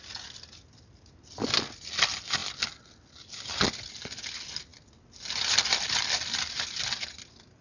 Sound effects > Natural elements and explosions
Dry Leaf Rustling
This is just a dead branch I found outside and took the time to record the movement of.
Blowing, Crackling, Dry, Field, Foley, Leaves, Nature, Rustliung, Trees, Wind